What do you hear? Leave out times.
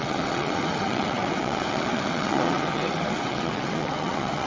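Steady machinery drone of a large container ship passing close by, mixed with wind and water noise.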